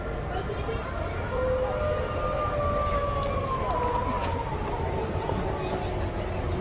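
A long whistle blast, two or three tones sounding together, sliding slowly down in pitch as it fades.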